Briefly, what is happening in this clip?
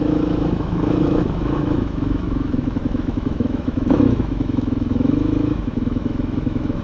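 Dirt bike engine running steadily under way.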